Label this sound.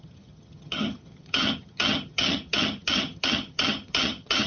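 hammer on anvil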